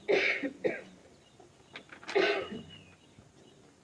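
A man coughing and clearing his throat into a handheld microphone: a short cough near the start with a smaller one right after, then another about two seconds later.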